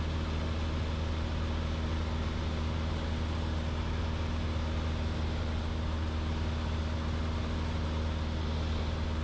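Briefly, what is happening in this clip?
Piper PA-28's four-cylinder piston engine and propeller droning steadily, heard from inside the cabin: a deep, even hum with a set of steady engine tones above it and no change in pitch.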